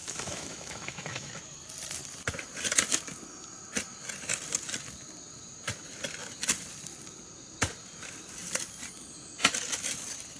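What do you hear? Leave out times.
Irregular crinkling and crackling with sharp snaps, the sound of dry forest material being handled, over a steady high-pitched insect drone.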